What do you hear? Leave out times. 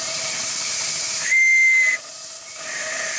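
Ransomes 2-inch-scale compound traction engine model in steam: a steady hiss of escaping steam, with three short toots of its steam whistle.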